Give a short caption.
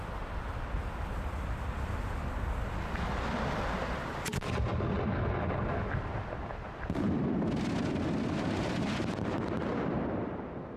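75mm Italian cylinder shell breaking overhead with a blue burst and spinners.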